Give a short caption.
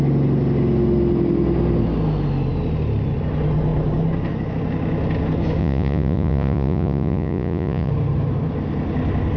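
Mack truck's diesel engine running while the rig manoeuvres.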